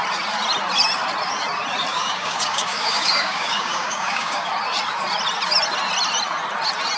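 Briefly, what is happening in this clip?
Dense chorus of many birds calling: a steady din of squawks with short high chirps scattered throughout.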